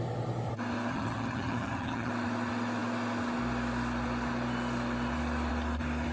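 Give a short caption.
A hobby spray booth's extraction fan runs steadily.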